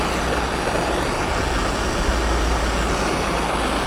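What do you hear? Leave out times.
Steady workshop background noise: an even hiss with a low rumble, no distinct knocks or clicks.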